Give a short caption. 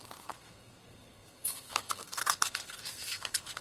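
Glossy paper pages of a hardbound book being turned by hand.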